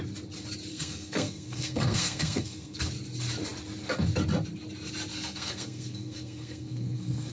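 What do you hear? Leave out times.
Thin wooden slats being handled and fitted together: scattered light wooden knocks and taps, with rubbing and scraping of wood against wood between them.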